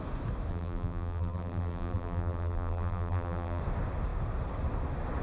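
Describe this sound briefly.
Steady rush of wind over the microphone together with the rumble and hiss of tyres from a vehicle travelling along a wet tarmac road.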